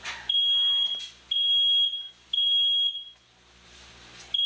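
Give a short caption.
Smoke alarm sounding.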